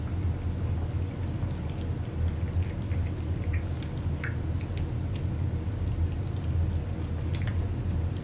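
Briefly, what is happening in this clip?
Several cats chewing and licking wet food from a shared platter: scattered small wet clicks and smacks over a steady low hum.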